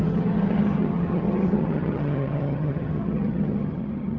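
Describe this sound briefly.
Several race cars, among them a Ford Sierra RS500 with its turbocharged 2.0-litre four-cylinder, running away down a straight, their engines fading steadily into the distance.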